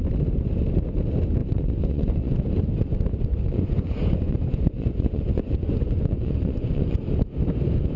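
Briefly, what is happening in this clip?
Honda Gold Wing motorcycle riding at steady road speed: a constant low rush of wind buffeting the on-bike microphone, with the engine and road noise blended into it.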